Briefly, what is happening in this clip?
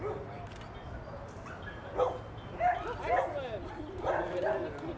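A dog whining and yipping again and again over the murmur of people talking.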